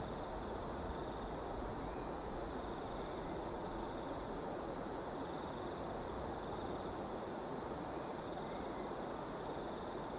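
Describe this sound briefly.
Steady, high-pitched, unbroken drone of insects in the riverside vegetation, over the even rush of a fast-flowing river.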